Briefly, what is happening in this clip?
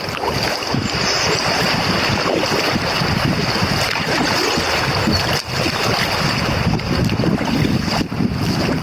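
River water rushing and lapping against a kayak's hull on a rippling current, with wind buffeting the microphone and a steady high-pitched hiss underneath.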